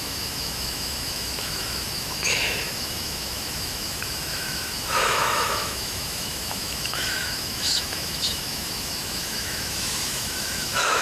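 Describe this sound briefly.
Night chorus of crickets and other insects: a steady, high-pitched chirring.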